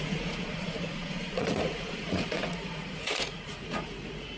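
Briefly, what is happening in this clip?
Scattered light clicks and knocks of PC parts being handled on a table: a computer power supply and its cables being moved and set down.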